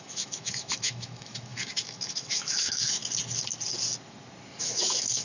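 A printed paper sheet being handled and folded by hand: rustling and crinkling with small sharp crackles, pausing briefly near the end.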